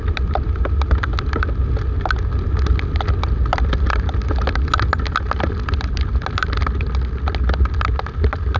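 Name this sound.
rain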